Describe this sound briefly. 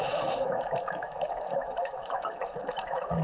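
A scuba diver breathing through an open-circuit regulator, with a hiss on each inhale and a burst of bubbling on each exhale.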